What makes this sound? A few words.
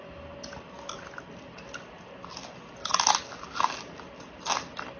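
chewing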